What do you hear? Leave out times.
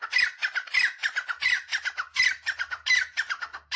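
Grey francolin calling.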